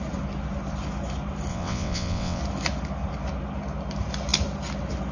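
A few faint, scattered ticks and crackles as sticky tape is worked free of a pigeon's leg feathers by hand, over a low steady hum.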